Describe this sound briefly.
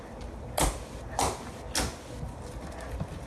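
Fingers poking borax-activated slime, each poke giving a short, sharp wet pop.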